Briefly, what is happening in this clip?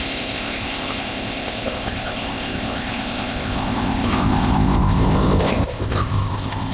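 Motorcycle engine running at low speed, with wind noise over the microphone.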